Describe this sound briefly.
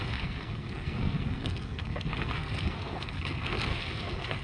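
A paddle dipping and splashing in open water in uneven strokes, with wind rumbling on the microphone.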